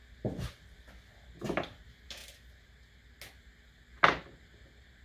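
A few faint, scattered clicks and knocks, with one louder knock about three and a half seconds in: tools and a pencil being handled while a polyurethane plow cutting edge is measured and marked on a workbench.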